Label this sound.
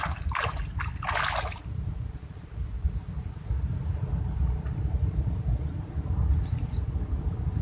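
insect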